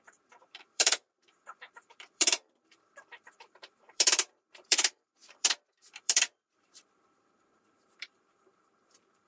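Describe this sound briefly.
Small hammer tapping a metal punch in the shelf-support holes of a wooden bookcase side panel.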